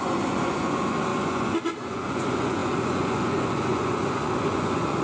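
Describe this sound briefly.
A heavy Mitsubishi Fuso diesel dump truck's engine runs steadily under load on the climb.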